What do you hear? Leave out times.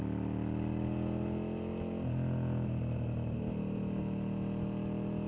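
Sport motorcycle engine heard on board, accelerating through the gears.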